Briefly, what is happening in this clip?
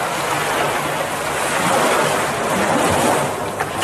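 Ocean waves breaking and washing up a beach.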